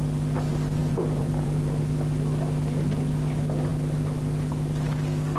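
A steady low electrical hum from the old broadcast tape, with faint, short scattered noises from the hushed snooker arena while a player settles over a shot without striking it.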